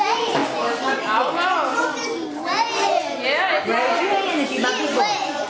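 Many young children's voices at once: chatter, calls and high-pitched shouts overlapping one another in a steady din.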